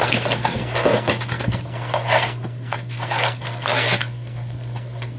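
Trading-card blaster box packaging being torn open and handled by hand: irregular tearing and crinkling rustles, busier in the first half and thinning out toward the end.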